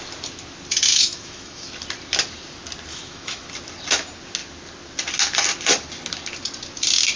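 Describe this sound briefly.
Packaging and parts being handled while unpacking: scattered clicks, knocks and short rustles.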